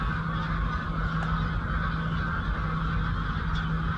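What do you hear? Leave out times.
A large flock of geese in flight, many birds honking at once in a dense, continuous chorus.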